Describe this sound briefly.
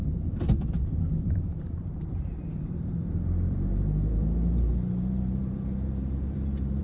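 Car engine and road rumble heard from inside the cabin while driving.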